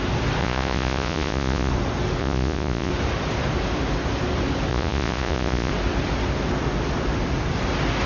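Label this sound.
waves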